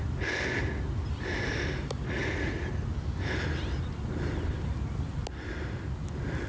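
A cyclist panting hard to catch his breath after a long uphill climb, about one breath a second. Wind rumbles on the microphone, and there are a couple of sharp clicks.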